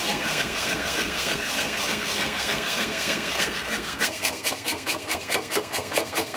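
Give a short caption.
Power hammer striking a red-hot steel canister of scrap metal in a rapid, steady rhythm of blows, forging the packed scrap into a solid billet.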